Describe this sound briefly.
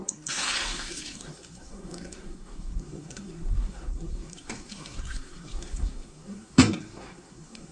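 Water splashing in a plastic basin as cut potato pieces are rinsed by hand, with a few sharp knocks of metal dishes.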